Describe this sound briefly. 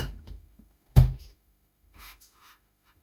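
Scattered handling knocks and clicks.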